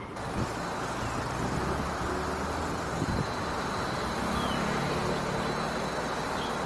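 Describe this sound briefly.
Street traffic noise: a steady hum and rumble of passing vehicles and motor scooters.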